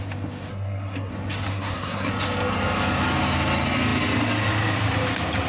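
A steady low engine-like hum, joined by a broad rushing noise that grows louder from about a second in, with a few light rustles of paper pages being turned.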